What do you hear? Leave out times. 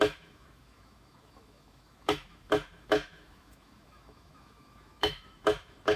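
A chisel-like blade hammered into a green bamboo pole.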